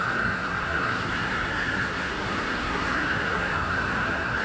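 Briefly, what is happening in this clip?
A Bixler foam RC plane in flight, heard from on board: the electric motor and propeller whine steadily, the pitch slowly rising and falling, under heavy rushing wind noise on the plane-mounted microphone.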